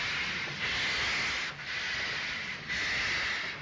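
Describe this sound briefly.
French steam locomotive pulling away.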